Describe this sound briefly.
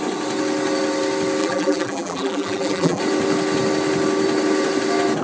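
A 1.5-inch-scale live steam locomotive's chime steam whistle blowing four blasts, long, long, short, long, which is the pattern of the grade-crossing signal. The locomotive's running clatter carries on underneath.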